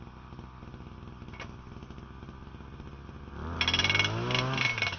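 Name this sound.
post driver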